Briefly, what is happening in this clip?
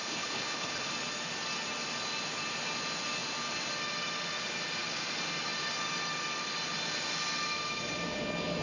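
Homag BAZ 32/50K Optimat CNC machining centre routing a wood panel: a steady, dense whir of the router spindle cutting, with steady whining tones that shift a few times.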